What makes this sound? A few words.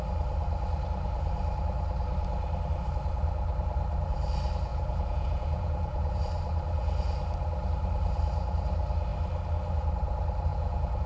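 boat engine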